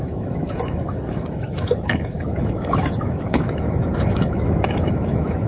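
Choppy wind-driven waves lapping and slapping against a boat's hull, over a steady low rumble of wind and water, with scattered short sharp splashes and ticks.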